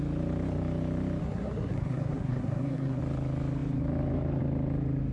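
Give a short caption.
Honda Africa Twin Adventure Sports' parallel-twin engine running under way on a gravel track, its note dropping and rising several times with throttle and gear changes. Steady rough tyre noise on loose gravel runs underneath.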